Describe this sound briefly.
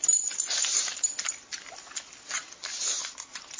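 A pug making many short, irregular noises close to the microphone.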